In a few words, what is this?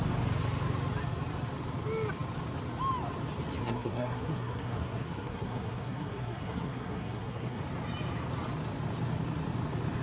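traffic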